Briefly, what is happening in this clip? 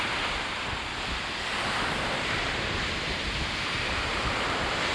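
Ocean surf washing steadily onto the beach, with wind rushing over the microphone.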